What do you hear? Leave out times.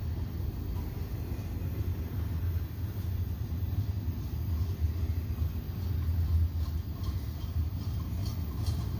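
Double-stack intermodal freight cars rolling past.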